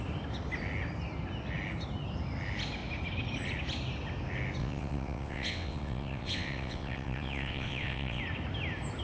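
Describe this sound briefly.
Small birds singing: clusters of quick, downward-slurred notes.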